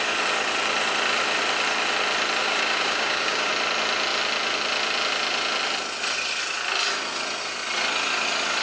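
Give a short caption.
A few clicks.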